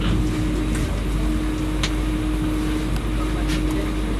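Steady in-carriage hum of a Class 390 Pendolino electric train: a constant electrical drone over a low rumble, with a few faint clicks.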